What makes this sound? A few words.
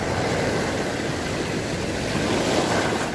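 sea waves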